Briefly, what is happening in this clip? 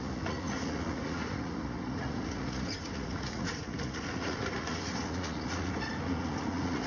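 Hitachi and JCB demolition excavators working together, their diesel engines and hydraulics running steadily under a continuous clatter and crunching of concrete and metal debris as the grapple, shears and bucket tear at the building.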